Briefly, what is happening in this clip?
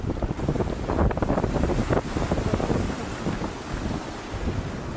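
Rough sea surging and breaking over rocks, with wind buffeting the microphone.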